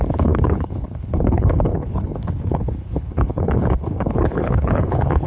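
Wind buffeting the microphone on a moving boat: a loud, gusty rumble with irregular pops.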